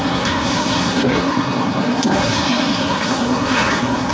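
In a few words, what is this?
air wrench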